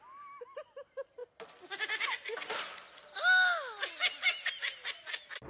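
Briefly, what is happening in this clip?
A small animal crying out in a series of quavering, pitched calls.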